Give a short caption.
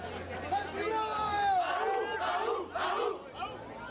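A crowd of people shouting and talking over one another, several voices at once with a few long held shouts.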